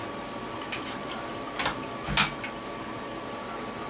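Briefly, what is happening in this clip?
Steady hiss of a mist coolant sprayer at a CNC mill, with a faint steady whine, scattered sharp ticks and a few brief louder bursts.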